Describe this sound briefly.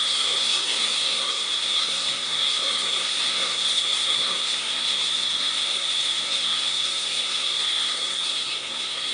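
Sawmill band saw ripping a teak log lengthwise as it is fed through the blade.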